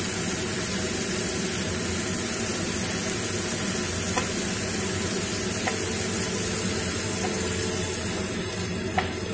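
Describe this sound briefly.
Crushed garlic and boneless chicken pieces sizzling in hot oil in a frying pan while a spatula stirs them, with a few light taps of the spatula against the pan.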